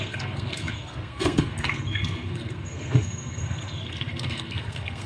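A hand swishing and rubbing raw food pieces in a metal bowl of water in a sink: water sloshing, splashing and dripping, with a few light knocks against the bowl.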